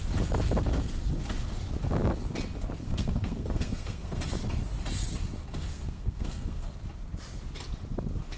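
Freight train of coal hopper wagons rolling past, a heavy low rumble with sharp clacks of wheels over rail joints, slowly fading as the wagons move away.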